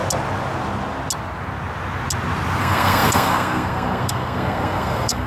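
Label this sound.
clock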